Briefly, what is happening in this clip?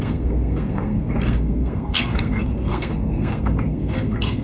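Chewing and biting into a smash burger taco with a crisp fried tortilla shell, with many short crunches throughout.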